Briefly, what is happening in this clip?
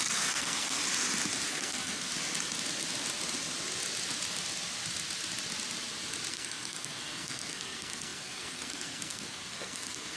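KATO N-gauge D51 498 model steam locomotive running past on the track with a train of blue passenger coaches.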